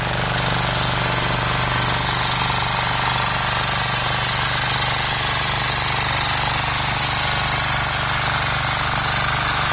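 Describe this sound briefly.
Engine of a Rotakt walk-behind rototiller running steadily while tilling soil, an unbroken machine drone that holds the same level and pitch throughout.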